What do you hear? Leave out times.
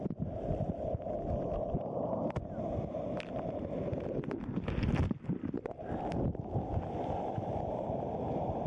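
Sea surf churning around a camera held at the waterline, waves breaking and washing over it: a continuous muffled rushing and gurgling of water.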